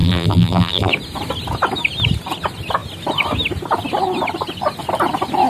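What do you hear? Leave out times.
Free-range native chickens.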